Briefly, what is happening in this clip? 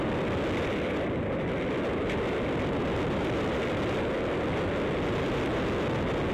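Loud, steady wind rumble buffeting the microphone of a body-worn camera on a skier going fast down a giant slalom course, mixed with the hiss of skis on snow.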